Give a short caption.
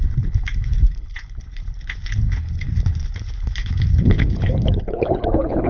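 Underwater water noise heard through an action camera's housing: a low rumble of moving water with scattered sharp clicks and crackles.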